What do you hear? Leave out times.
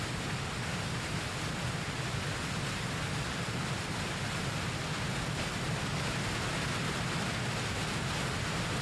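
Steady rush of falling water from a large waterfall.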